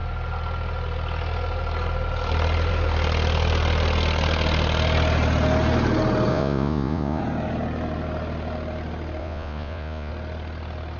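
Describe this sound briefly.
Farmtrac 60 PowerMaxx tractor's three-cylinder diesel engine running under load while pulling an 18-disc harrow. It fades as the tractor works away.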